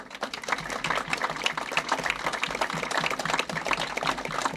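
Crowd applauding, the clapping swelling within the first second and then holding steady.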